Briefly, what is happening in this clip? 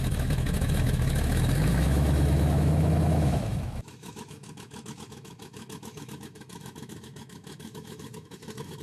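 Cammed 350 small-block V8 of a 1983 Chevy C10, running through short 12-inch glasspack mufflers with turn-downs.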